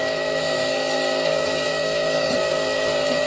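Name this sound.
nebulizer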